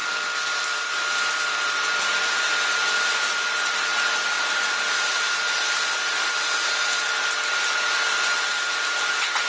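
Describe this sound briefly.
Wood lathe running with a steady motor whine and hiss while a hand-held chisel cuts a small spinning wooden piece.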